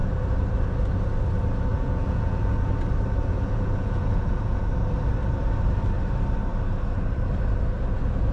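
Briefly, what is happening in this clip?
Volvo semi truck's diesel engine and tyres giving a steady low drone while driving down the road, with a few faint held tones above it and no change in speed.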